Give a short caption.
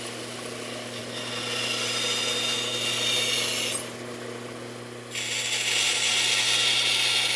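Bandsaw running with a steady motor hum.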